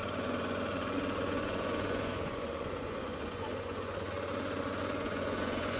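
Suzuki V-Strom's V-twin engine running steadily at low road speed, with no revving. A brief faint hiss comes in near the end.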